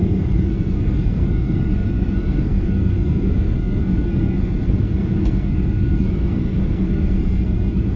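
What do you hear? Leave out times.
Cabin noise of a Boeing 737-800 taxiing, heard from a window seat over the wing: a steady rumble from its CFM56 engines and rolling gear.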